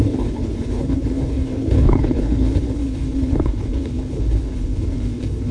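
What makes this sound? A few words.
underwater rumble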